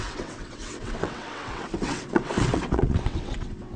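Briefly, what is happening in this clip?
Cardboard packaging being handled: the telescope box's lid is lifted and slid off, giving a rustling, scraping noise with a few light knocks.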